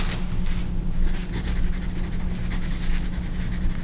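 Pencil writing on paper on a clipboard: a run of irregular, scratchy strokes.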